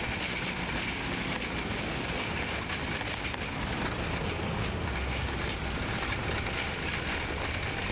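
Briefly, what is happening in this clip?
Metal shopping cart rolling fast over asphalt.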